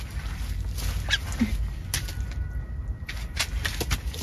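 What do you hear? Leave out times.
A few short, faint duck calls among scattered clicks and rustles, over a low steady rumble.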